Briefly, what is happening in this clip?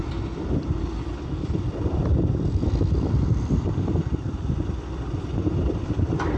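Caterpillar wheel loader's diesel engine running as the loader reverses and turns away from the dump truck after dumping its load: a steady low rumble.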